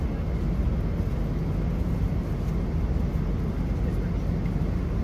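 Steady low rumble of a jet airliner cabin in flight, heard from a passenger seat.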